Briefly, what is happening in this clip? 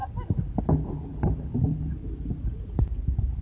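Wind rumbling on the microphone, with a few scattered dull thumps of a horse's hooves on turf.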